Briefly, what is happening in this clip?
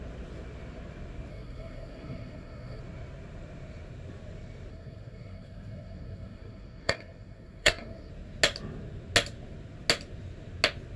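Hammer striking metal on a small block anvil.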